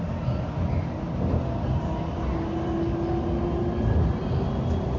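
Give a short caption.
Heard inside the car of a DFW Skylink automated people-mover train running between stations: a steady rumble of the ride with a motor whine that rises and falls in pitch as it speeds up and slows.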